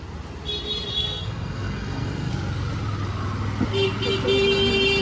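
A vehicle horn honks twice, a short toot about a second in and a longer, louder one near the end, over a running engine and street chatter.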